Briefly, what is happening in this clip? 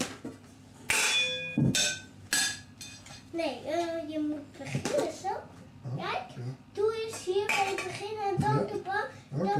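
Stainless steel cooking pots and lids struck by a child as a makeshift drum kit.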